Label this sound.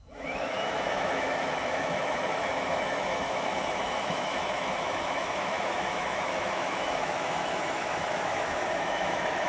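leaf blower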